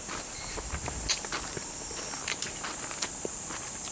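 Footsteps on bare soil with a few sharp clicks, the sharpest about a second in, over a steady high-pitched insect chorus.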